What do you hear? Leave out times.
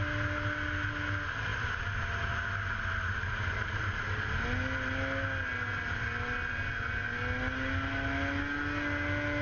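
1977 Polaris TX-L snowmobile's two-stroke engine running hard at race speed.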